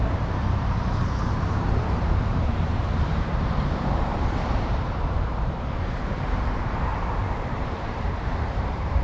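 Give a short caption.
Street traffic, with a nearby motor vehicle's engine accelerating.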